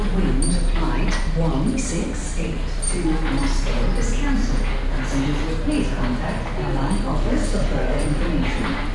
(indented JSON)
{
  "title": "Pulkovo Airport, Sankt-Peterburg, Russia - (610e) Airport announcements",
  "date": "2019-09-04 12:32:00",
  "description": "Airport binaural soundwalk with some announcements in the background.\nrecorded with Soundman OKM + Sony D100\nsound posted by Katarzyna Trzeciak",
  "latitude": "59.80",
  "longitude": "30.27",
  "altitude": "24",
  "timezone": "Europe/Moscow"
}